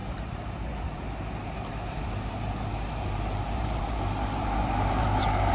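A vehicle's low, steady rumble that grows louder over the last couple of seconds.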